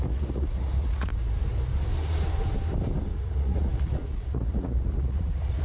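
Strong wind buffeting the microphone over the rush of waves and spray around a small open boat under way in choppy sea.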